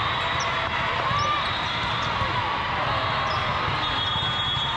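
Steady din of a large hall with many volleyball matches going on at once: a mix of distant voices and volleyballs being hit and bouncing, with a few brief high squeaks.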